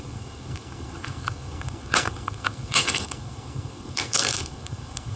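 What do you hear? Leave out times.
Thick rainbow slime being peeled from its plastic container, stretched and squeezed by hand: irregular sticky clicks and pops.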